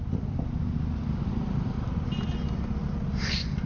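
Motorcycle engine and exhaust running steadily while riding, a dense low pulsing rumble.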